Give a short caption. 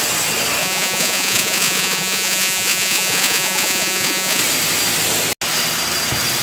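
Loud, steady machinery noise of a heavy-equipment fabrication shop.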